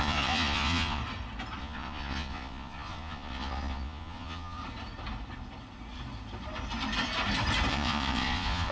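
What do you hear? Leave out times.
Steam locomotive recording played through a Toyota Prius's stock factory speakers from an entry-level Kenwood car-navigation head unit, heard inside the parked car's cabin with the engine off.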